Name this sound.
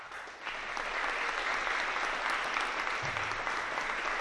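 applause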